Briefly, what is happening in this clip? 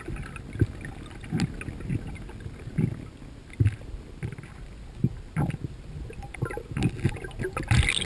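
Muffled underwater sounds from a speared tilapia being handled: scattered knocks and clicks of the spear shaft and gear.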